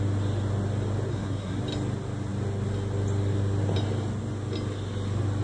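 A steady low mechanical hum with a few faint light ticks.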